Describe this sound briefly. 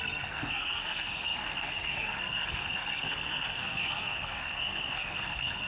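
Wetland frog chorus: a dense, steady mass of high-pitched peeping from many small frogs, with the lower, rolling duck-like quacking of wood frogs beneath it.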